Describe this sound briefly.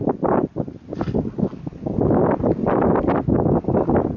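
Wind buffeting the camera's microphone in gusts: a loud, rushing noise that surges and eases, dropping off briefly a few times.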